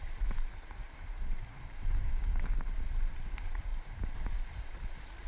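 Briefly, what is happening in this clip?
Wind buffeting the microphone in uneven gusts over the steady rush of river water around an inflatable kayak, with scattered small splashes and ticks.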